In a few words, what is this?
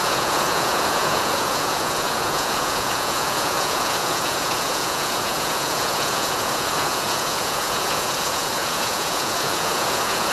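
rain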